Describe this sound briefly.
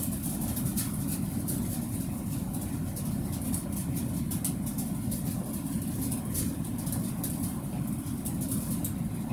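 A steady low rumbling hum runs unbroken throughout, with faint scattered high-pitched clicks and crackle over it.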